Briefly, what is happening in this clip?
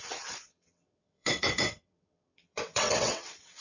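A measuring spoon clinks and knocks against a bowl while a plastic bag rustles, as flour is spooned into the sauce. The clinks come in scattered bursts.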